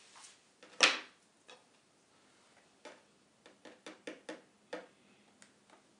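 Light clicks and taps of fly-tying tools and materials being handled on a wooden bench: one sharper knock about half a second in, then a quick run of about seven taps over the next two seconds.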